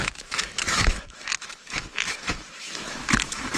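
A hand-cranked ice auger is being turned, its blades scraping and crunching through lake ice in a run of irregular strokes.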